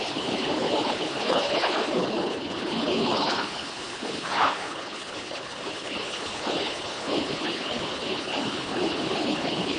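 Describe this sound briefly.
High-pressure washer wand spraying water onto a semi truck's cab and trailer.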